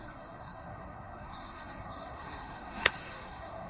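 A golf club striking the ball on a full shot from the fairway: one sharp crack about three seconds in, against quiet open-air background.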